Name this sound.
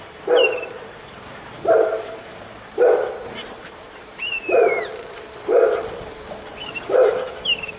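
dog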